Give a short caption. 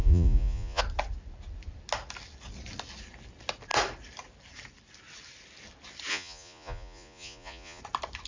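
Plastic casing and parts of a Canon PowerShot A640 compact camera being handled and pried apart by gloved hands: irregular clicks, snaps and scraping with glove rustle.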